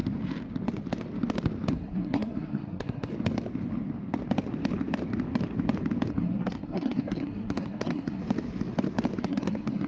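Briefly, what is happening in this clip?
Fireworks going off: a rapid, continuous run of crackles and pops over a steady background murmur of voices.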